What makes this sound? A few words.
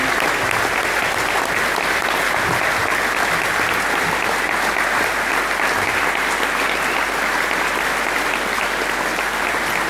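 applause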